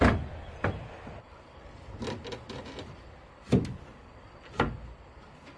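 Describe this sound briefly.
Hammer driving nails into wooden wall boards and trim strips.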